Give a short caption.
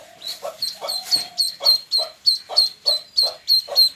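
Duckling peeping loudly and insistently.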